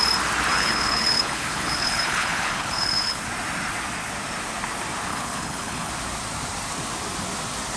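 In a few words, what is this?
insect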